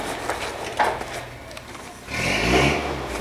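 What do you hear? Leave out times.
Lifted pickup truck's engine revving in bursts while rock crawling over boulders.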